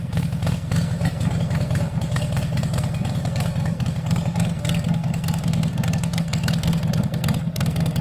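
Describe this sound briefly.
Harley-Davidson Night Train's Twin Cam 88B V-twin idling steadily, with no revving.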